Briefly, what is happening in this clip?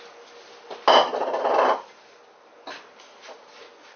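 Kitchen dishes and metal utensils clattering.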